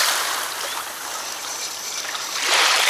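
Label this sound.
waves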